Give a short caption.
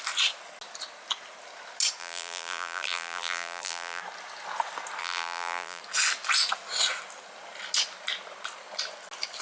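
A person biting kernels off a cob of sweet corn and chewing them, close to the microphone: a string of irregular short, sharp clicks.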